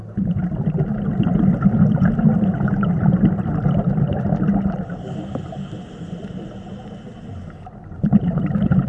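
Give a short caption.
Scuba regulator breathing heard underwater.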